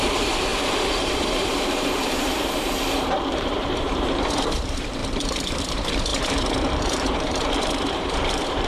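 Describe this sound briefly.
Riding noise from a bicycle on the move: wind rumbling on the microphone and a steady hum, with a few abrupt changes.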